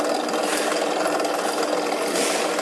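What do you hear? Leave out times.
Small 13 mm bench drill press running unloaded, its motor giving a steady hum of constant pitch, with a couple of brief metal scrapes as the steel table is moved on the column.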